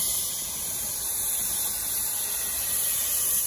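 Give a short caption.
Two 1875 Baldwin 4-4-0 narrow-gauge steam locomotives, Glenbrook and Eureka & Palisade #4, running past with a steady hiss of steam.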